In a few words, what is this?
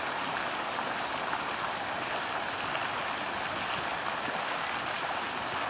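running water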